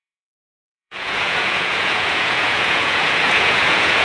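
Heavy rain pouring down steadily, starting suddenly about a second in.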